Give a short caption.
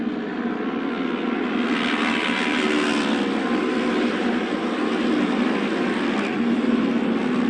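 Auto race motorcycles' 600 cc twin-cylinder engines running at speed on the oval during the pre-race trial laps. The engine note rises and falls as the bikes circle.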